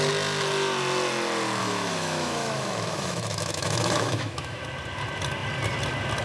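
V8 engine of a Hot Rod class pulling tractor built on a Farmall M, winding down at the end of a pull: its pitch falls steadily for about four seconds, then it settles to idle.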